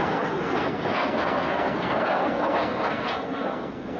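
Two-seat MiG-15UTI jet's turbojet engine, a loud rushing jet noise as the aircraft flies a display pass overhead, easing off slightly near the end.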